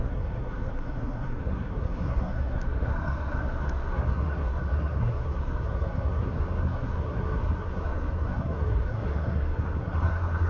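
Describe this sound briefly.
Volvo semi truck's diesel engine running under way with steady road noise.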